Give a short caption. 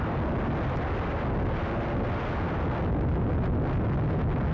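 Dirt bike engine running hard on a trail ride, its note rising and falling with the throttle, under heavy wind buffeting on the microphone. Very loud throughout.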